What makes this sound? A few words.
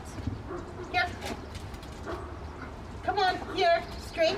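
dog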